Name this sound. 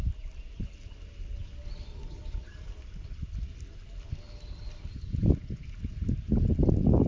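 wind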